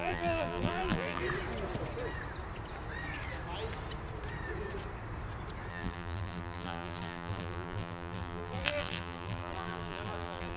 Ravensberg, Kiel, Deutschland - Field hockey training
Field hockey training (parents team) for fun in the evening
Zoom F4 recorder, Zoom XYH-6 X/Y capsule, windscreen